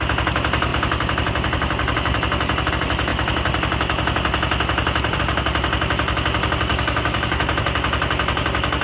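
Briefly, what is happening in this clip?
The engine of a small outrigger boat running steadily under way, a fast even chugging.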